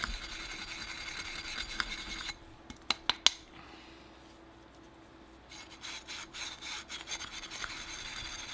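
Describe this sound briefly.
Wire brush scrubbing inside a rusty metal golf-cart carburetor, scraping in stretches with short pauses and a few sharp knocks, breaking off hardened varnish and rust deposits.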